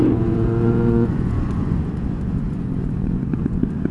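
Motorcycle engine held at steady high revs, then the throttle closes a little over a second in and the revs drop away for the bend. Near the end a quick run of sharp pops comes from the exhaust on the overrun.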